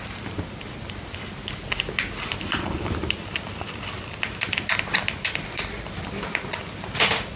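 Baby squirrel suckling milk from a small feeding syringe: faint, quick wet clicks and smacks, scattered at first and coming thick in the second half, with a brief rustle near the end.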